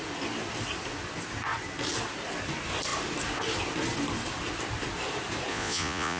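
A man eating rice by hand: chewing and wet mouth smacks with scattered short, sharp clicks, the loudest about one and a half seconds in.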